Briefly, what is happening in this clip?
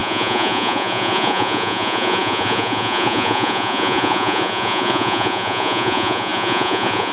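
Eschlböck Biber 92 drum wood chipper running under load, chipping a log: a loud, dense, continuous machine din. A humming tone in it wavers.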